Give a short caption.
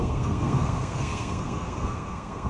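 Surf washing and breaking over the jetty rocks, with wind buffeting the microphone.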